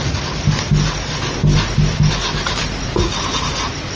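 Felt-tip marker writing on paper, very faint: a few soft, irregular strokes as words are written out.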